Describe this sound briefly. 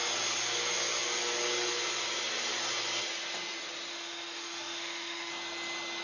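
Shop vac running steadily while dust-extracting through a hose from a Festool TS75 plunge-cut track saw.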